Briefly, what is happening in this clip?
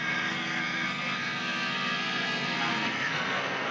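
Aircraft engine running with a steady, even drone.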